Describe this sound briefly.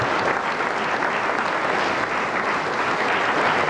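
Audience applauding steadily.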